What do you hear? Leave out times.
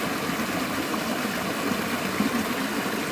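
A small stream cascade spilling over rocks into a pool: a steady rush of flowing water.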